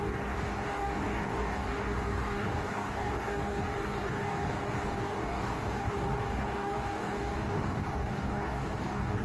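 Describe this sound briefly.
Engine of a ZT-18 horizontal directional drilling rig running steadily, an even hum that holds the same pitch throughout.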